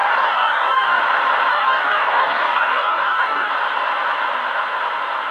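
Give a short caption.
A Class 15 diesel locomotive's engine sound from a DCC sound decoder, playing through the model's small speaker as the locomotive stands still, steady.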